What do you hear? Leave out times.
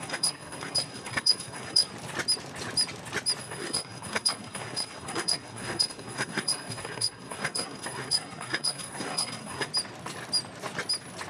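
Old stationary engine running.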